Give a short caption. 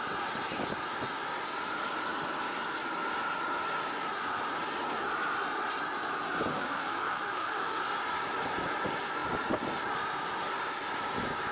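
Boeing 777-300ER's GE90 turbofan engines running at taxi power: a steady jet whine with a high whistle over a constant hiss of jet blast, growing slightly louder as the aircraft turns away from the microphone.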